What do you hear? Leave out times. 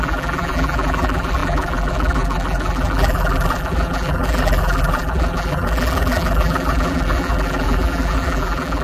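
Tractor engine running steadily with a deep rumble.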